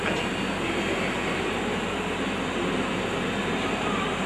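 Steady rushing background noise of a large hall, without speech.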